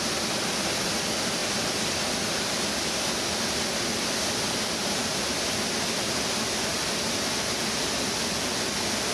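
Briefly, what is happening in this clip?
Steady rush of the Vis river's cascades pouring over rock ledges.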